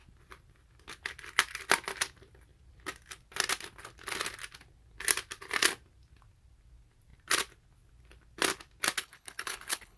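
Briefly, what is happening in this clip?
LEGO-brick 3x3 puzzle cube being turned fast by hand during a timed solve: irregular bursts of plastic clicking and scraping with short pauses between. The layers keep catching and locking up.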